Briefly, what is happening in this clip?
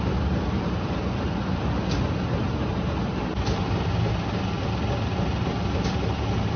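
Conveyor bread oven running with a steady machine hum from its motors and fans.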